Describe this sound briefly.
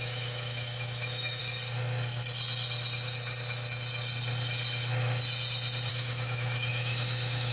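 Kalamazoo 1SM belt sander running with a steady motor hum while a kitchen knife is ground freehand against the abrasive belt. The grinding sound shifts in two long stretches as the blade is worked on the belt.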